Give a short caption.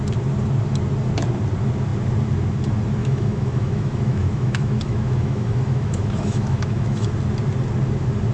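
A steady low machine hum runs throughout, with a few faint, short clicks of hand tools as hands work in the engine bay.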